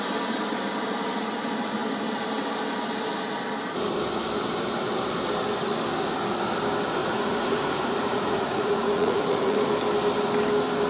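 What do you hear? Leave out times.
Jet airliner engines running at taxi, a C919 with CFM LEAP-1C turbofans: a steady rushing noise with a held whine.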